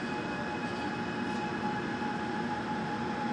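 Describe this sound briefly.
Gwangju Metro Line 1 train heard from inside the car as it pulls out of a station and runs into the tunnel: steady wheel and running noise.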